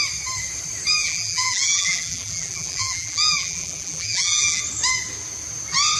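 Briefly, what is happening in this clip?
Grey crow (Corvus tristis) calling.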